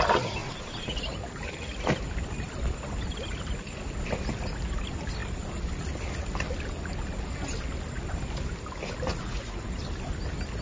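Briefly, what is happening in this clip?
Shallow pond water trickling and lapping steadily under a constant high-pitched buzz, with scattered faint clicks and taps now and then.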